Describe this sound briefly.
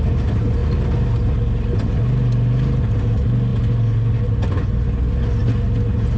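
Polaris RZR Pro XP side-by-side engine running steadily at low, even revs while driving.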